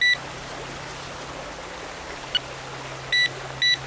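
Garrett Pro Pointer pinpointer giving short high beeps as it is switched on and off: one beep just after the start, a small click in the middle, then two beeps about half a second apart near the end.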